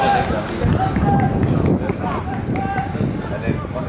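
Indistinct voices calling out several short times, too distant or unclear for words, over a low outdoor rumble.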